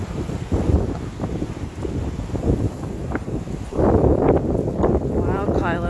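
Wind buffeting the phone's microphone in uneven gusts, a low rumbling noise that grows louder for a stretch about three and a half seconds in.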